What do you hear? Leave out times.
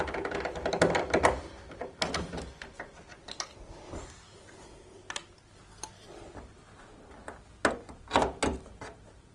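Irregular clicks, knocks and clatter of a tumble dryer's heater assembly, plastic housing and metal, being worked loose and pulled out of its opening in the back panel.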